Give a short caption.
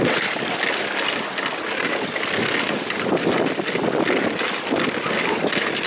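Choppy water splashing and slapping against a small inflatable boat's hull as it moves, with wind on the microphone.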